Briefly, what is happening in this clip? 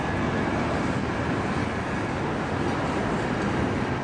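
Steady city traffic noise, a constant low rumble of passing vehicles with no clear events standing out.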